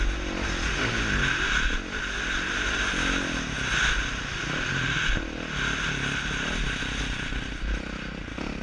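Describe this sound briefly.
Dirt bike engine revving up and down as it is ridden round a motocross track, with a steady low rumble of wind buffeting the helmet-mounted microphone.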